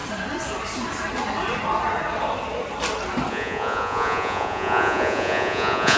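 Indistinct background voices of people talking, with a single sharp click about three seconds in.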